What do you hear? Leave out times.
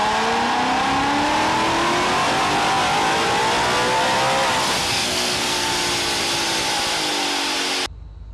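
Supercharged 2020 Mustang GT's V8 at full throttle on a chassis dyno, its pitch climbing steadily as it pulls up through the revs.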